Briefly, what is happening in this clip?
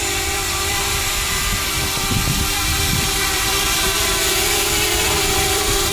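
7-inch FPV quadcopter's brushless motors whining steadily in flight, several tones together.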